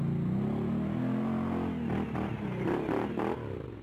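ATV engine revving under load as the quad climbs out of a muddy gully. The pitch rises and then falls over the first two seconds, followed by rougher engine and clattering noise.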